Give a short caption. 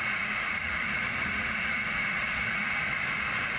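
CARF Viper RC model jet's turbine engine running at a steady throttle in flight, heard right at the airframe's belly near the exhaust, mixed with rushing airflow.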